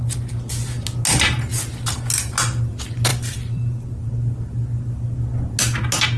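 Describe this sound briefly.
Torque wrench ratcheting and clicking on a transmission case feed bolt being tightened to 22 lb-ft: a scatter of light metallic clicks and taps.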